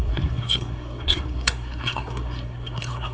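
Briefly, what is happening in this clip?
A person chewing a mouthful of soft curry rice mixed with spicy canned tuna, faint, with scattered small wet clicks of the mouth over a low steady hum.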